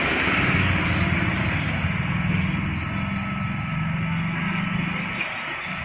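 A motor vehicle engine running steadily, a low hum over traffic noise, that drops away about five seconds in.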